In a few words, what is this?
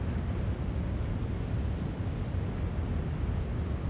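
creek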